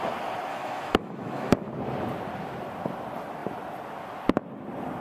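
Distant fireworks shells bursting: a series of sharp, single bangs at irregular intervals, about six in all, including a quick double bang about three-quarters of the way in. They sit over a steady background hiss.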